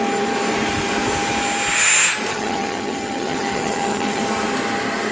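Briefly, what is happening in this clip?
Shark stick vacuum running steadily on carpet, its motor holding a constant whine over the rush of suction.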